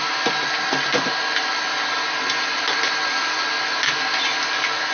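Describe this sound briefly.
Bagless canister vacuum cleaner running steadily with a steady motor whine, its nozzle worked along a hard floor. Scattered light clicks and knocks of the wand and nozzle.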